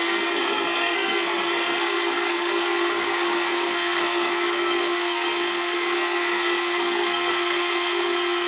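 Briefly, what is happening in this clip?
Countertop blender motor running steadily at one pitch as it churns whipping cream on its way to butter.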